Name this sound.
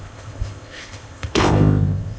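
door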